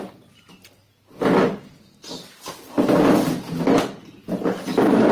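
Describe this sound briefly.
Bag fabric rustling and scraping close to the microphone in four bursts, as a large backpack worn by a man bending over is shifted about.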